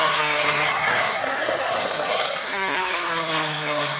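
Engine of a large-scale radio-controlled Gee Bee R-3 model plane in flight, its note sliding down in pitch as it passes, then again about two seconds in on the next pass.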